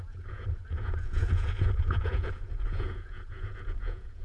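Low, ragged rumble of wind buffeting and handling noise on a small action camera's microphone, with a rustle over it; loudest between about one and two seconds in.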